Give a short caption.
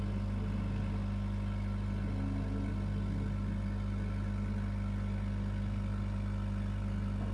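K40 CO2 laser cutter running while it cuts shapes out of a thin wood sheet: a steady low hum from the machine.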